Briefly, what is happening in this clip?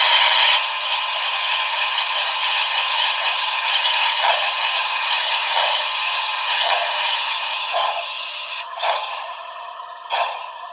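Paragon 4 sound system of a Broadway Limited Santa Fe Blue Goose 4-6-4 model steam locomotive running at speed step 2.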